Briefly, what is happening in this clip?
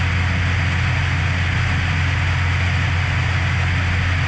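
Cessna Hawk XP II's propeller and six-cylinder Continental IO-360 engine droning steadily in flight, heard from outside the cabin with a steady rush of airflow over it.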